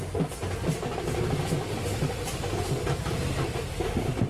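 Cruiser motorcycle's engine running at low revs, a steady low rumble, with scattered sharp clicks or knocks over it.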